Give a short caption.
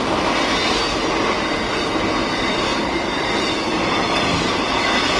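Double-stack intermodal freight cars rolling steadily past, heard from inside a car: continuous rumble and clatter of steel wheels on rail, with some high wheel squeal.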